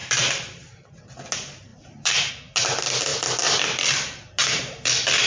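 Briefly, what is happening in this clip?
Packing tape pulled off the roll in two long, noisy pulls, with many short rips and tears of tape and taps on a cardboard box as it is sealed.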